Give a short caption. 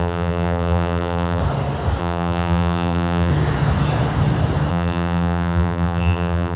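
Steady chorus of insects such as crickets, a continuous high trill, over a low rumble with crackling.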